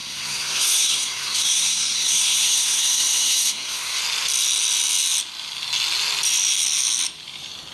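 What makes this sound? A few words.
grinder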